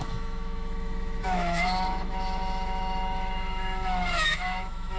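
A small electric machine running with a steady whine that dips in pitch about one and a half seconds in and glides again near the end. A vehicle engine idles underneath.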